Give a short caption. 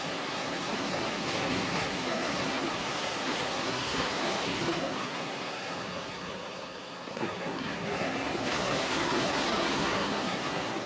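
Small ocean waves breaking and washing up a sandy beach: a steady surf wash that swells and eases, dips briefly.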